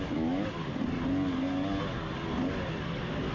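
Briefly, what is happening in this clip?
Off-road dirt bike engine revving up and down continually.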